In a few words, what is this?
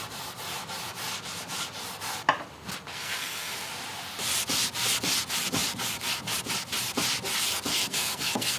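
rag scrubbing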